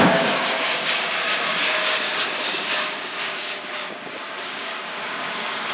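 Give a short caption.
Boeing 787-8 airliner's Rolls-Royce Trent 1000 jet engines at climb power as it flies over and away.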